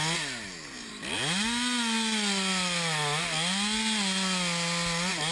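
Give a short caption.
Top-handle chainsaw running at low speed, with a few heavy knocks from handling.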